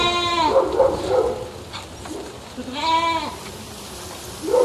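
A flock of sheep bleating: several separate quavering calls, the loudest near the start and about three seconds in, with fainter bleats between them and another near the end.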